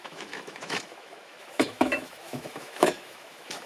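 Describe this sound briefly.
Folding camp furniture being handled at the back of an SUV: a plastic table top and metal frames clatter and knock.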